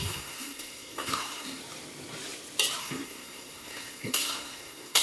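A metal slotted spatula stirs and scrapes prawns in chili paste around a metal wok: about five sharp scrapes against the pan over a steady sizzle of frying.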